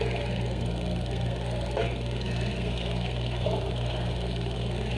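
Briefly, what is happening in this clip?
A steady low electrical hum under faint kitchen room tone.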